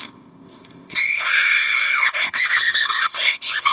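A young woman screaming in excitement. A loud, high-pitched shriek held for about a second starts about a second in. It breaks into short squeals and giggles, and a last brief squeal comes at the end.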